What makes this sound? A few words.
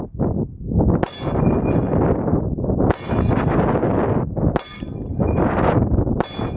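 gunshots on steel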